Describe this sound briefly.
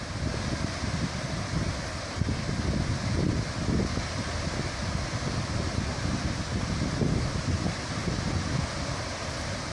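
A dam's rooster-tail discharge: a jet of water thrown high into the air and falling into the river makes a steady, loud rush of falling water and spray.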